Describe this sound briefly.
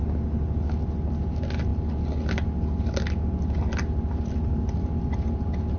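Golden retriever gnawing and chewing a raw veal neck, with irregular sharp crunches and cracks as she bites into the meat and bone, over a steady low hum.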